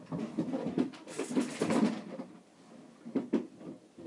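Off-camera rummaging: a jumble of knocks and rustling for about two and a half seconds, with a brief bright rustle in the middle, then a few separate knocks near the end.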